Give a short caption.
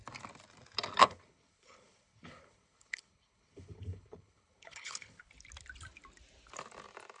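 Water sloshing and splashing in a shallow plastic tub as a hand sweeps through it and lifts a wet toy truck out, with dripping.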